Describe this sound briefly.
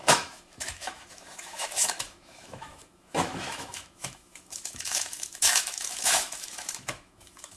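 Hands tearing open and crinkling foil trading-card pack wrappers and handling the cardboard box they come in: irregular sharp crackles and rustles.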